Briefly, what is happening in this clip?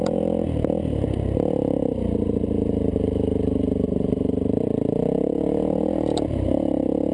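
1998 Yamaha YZ400F's four-stroke single-cylinder engine under way, its pitch rising and falling continually as the throttle is opened and closed, heard muffled from a helmet-mounted camera.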